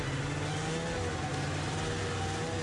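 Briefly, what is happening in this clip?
Snowmobile engine running steadily while under way, a continuous loud drone whose pitch wavers slightly.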